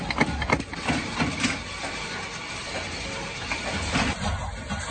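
Mechanical power press blanking metal discs from sheet-metal strip: rapid clanking strokes about three a second in the first second, then steadier machine running noise with a few more knocks near the end.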